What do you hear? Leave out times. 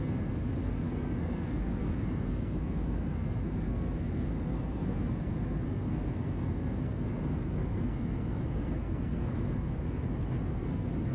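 Steady cabin noise of an airliner in flight: jet engines and rushing air heard from inside the passenger cabin, a deep even rumble with a fainter hiss above it.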